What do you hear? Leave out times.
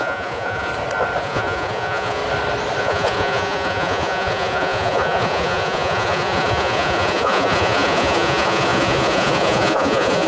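Nagano Electric Railway 2000 series electric train approaching and running in, growing loud as it passes close. Its motor whine falls slowly in pitch as it slows, and its wheels clack sharply over rail joints a few times.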